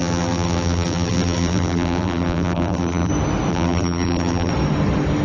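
Steady running noise of an aluminium billet furnace and hot shear line: an even rushing noise with a low hum, and a faint thin high whistle for a couple of seconds midway.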